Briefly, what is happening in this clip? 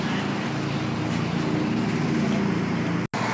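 Steady city street background noise with a low, even hum, likely from traffic.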